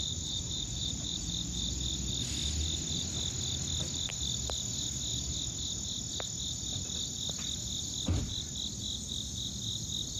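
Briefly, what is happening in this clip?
Insects chirping steadily in a fast, even pulse.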